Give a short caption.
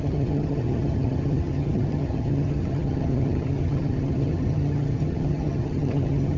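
ATR72-500 turboprop engines and propellers heard from inside the cabin during taxi: a steady, loud low drone with several held tones.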